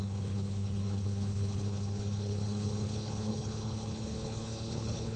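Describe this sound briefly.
2017 Triumph Street Triple 765R's inline three-cylinder engine through an SC-Project SC1-R titanium exhaust, exhaust note only with no wind noise, pulling at moderate revs.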